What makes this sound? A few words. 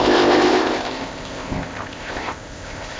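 waves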